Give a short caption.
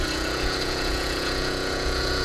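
Tecumseh 5-horsepower single-cylinder engine of a converted Huskee snowblower running steadily as it drives the machine along with about 250 pounds of cement in its bucket.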